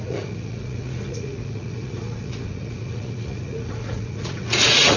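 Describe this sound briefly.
Handling noises during a transfer from a plastic shower chair: a few soft knocks and shuffles over a steady low hum.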